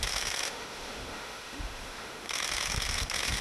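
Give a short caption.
Press cameras firing their shutters in rapid bursts, several bursts one after another, with a low rumble under the later ones.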